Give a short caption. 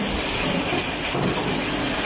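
Msemen dough sizzling faintly in oil on a hot flat griddle, with a couple of brief soft sounds as oily hands press and flatten the dough.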